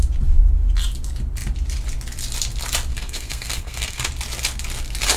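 Baseball card pack wrapper being torn open by hand, crinkling and tearing in a run of sharp crackles, loudest near the end, after a dull low bump as the pack is picked up at the start.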